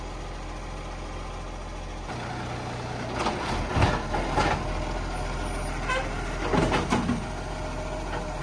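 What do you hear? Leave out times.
Automated side-loading garbage truck's diesel engine running as it pulls up to the bins.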